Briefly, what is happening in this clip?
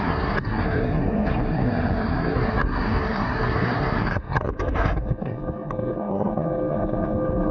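Rain-swollen river floodwater rushing and churning over a small dam's concrete spillway: a loud, steady torrent.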